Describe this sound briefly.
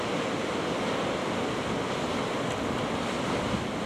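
Sea surf breaking and washing over volcanic rocks: a steady, continuous rush of water.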